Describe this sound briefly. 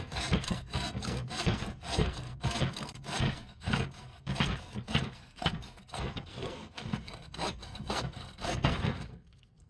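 Bow saw cutting through a dry branch with quick, even back-and-forth strokes, in two long bouts with a short pause between them.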